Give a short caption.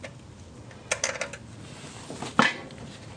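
Hand tools clinking and knocking on the carburetor and engine metal as the carburetor is unbolted.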